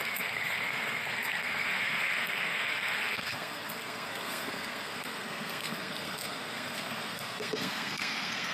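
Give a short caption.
Steady rush of a flooded river's water.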